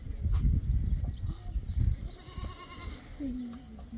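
Low rumbling noise in the first half, then a short pitched call and, near the end, a long wavering animal call, of the kind a goat makes.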